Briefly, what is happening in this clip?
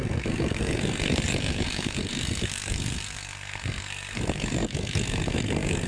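Deutz-Fahr 55 tractor's diesel engine running with a steady low hum and a few brief knocks.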